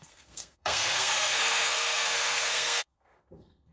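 A power saw cutting through a strip of timber for about two seconds, starting and stopping abruptly, with faint knocks of the wood being handled before and after.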